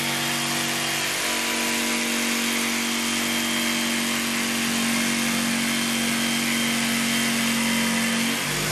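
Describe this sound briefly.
DeWalt corded jigsaw cutting through an MDF panel along a marked line. The motor runs continuously.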